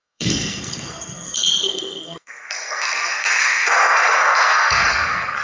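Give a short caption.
Table tennis rally: the ball clicking sharply off rackets and table.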